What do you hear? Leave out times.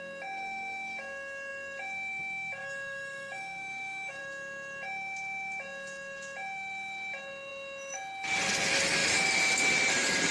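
Level-crossing warning alarm sounding a slow alternating two-tone chime throughout.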